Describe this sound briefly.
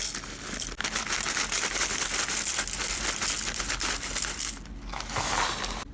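Corn flakes being poured from a foil inner bag into a glass bowl.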